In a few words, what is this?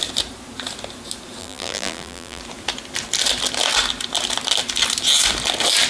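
card pack wrapper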